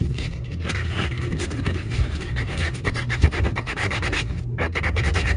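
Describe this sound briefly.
Light hand sanding of a dried edge-paint base coat on a tab's edge with a fine sanding sponge, smoothing out lumps before the colour coat.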